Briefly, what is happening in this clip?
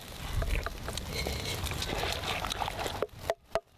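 Pestle knocking in a mortar.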